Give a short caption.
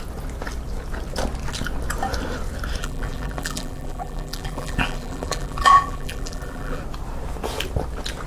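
Close-miked eating: wet chewing and biting of rice with spicy stir-fried toppings, with small clicks of a spoon and chopsticks against ceramic bowls. One sharper knock stands out later on as the loudest sound.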